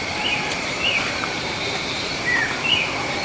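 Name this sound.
bird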